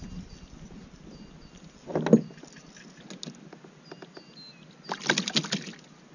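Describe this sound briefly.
Knocks and clatter on a plastic fishing kayak's deck as a small Australian bass is landed and unhooked.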